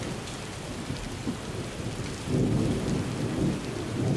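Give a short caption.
Steady rain with rolling thunder.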